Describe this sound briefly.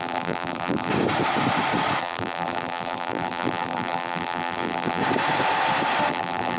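Parked fire trucks' diesel engines idling close by, a steady engine hum with irregular light clatter.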